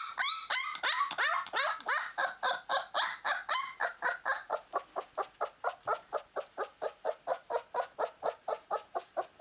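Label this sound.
puppy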